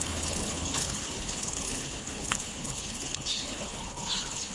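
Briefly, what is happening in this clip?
Steady outdoor background hiss with scattered brief high-pitched ticks and chirps.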